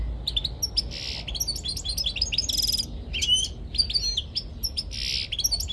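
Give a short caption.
Wild-caught European goldfinch singing: long, almost unbroken runs of high twittering, fast trills and quick rising and falling notes, with only short breaks between phrases.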